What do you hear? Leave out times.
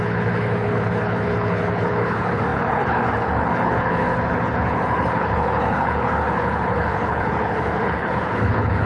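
Mack MRU front-end-loader garbage truck with a New Way Mammoth body, its diesel engine and hydraulics running steadily while the loader arms work a dumpster.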